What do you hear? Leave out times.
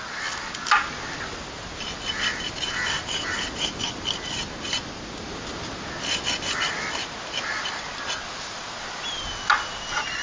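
Knife blade scraping the skin off a bottle gourd in short repeated strokes.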